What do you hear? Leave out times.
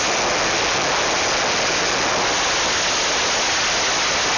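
Yamaha Crux single-cylinder motorcycle engine running hard at speed, under a loud, steady rush of wind over the microphone.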